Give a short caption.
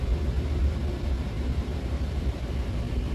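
Passenger train running over a railway bridge, heard inside the carriage: a steady low rumble of the wheels and running gear.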